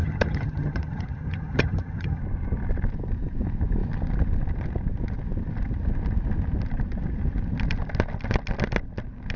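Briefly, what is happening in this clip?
Wind rumbling on a bike-mounted camera's microphone while a mountain bike rolls over a dirt and gravel trail, with frequent sharp rattles and knocks from the bike and camera mount jolting over bumps.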